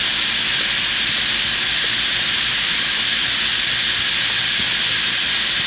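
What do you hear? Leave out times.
Garden hose nozzle on its mist setting, spraying a fine mist with a steady hiss.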